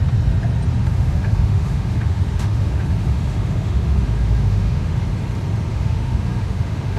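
Steady low rumble of a car driving along an expressway, heard from inside the cabin.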